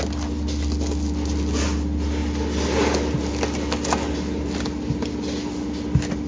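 Soft, scattered rustling and light scratching as a two-week-old puppy crawls over a quilted pad and foam, over a faint steady low hum.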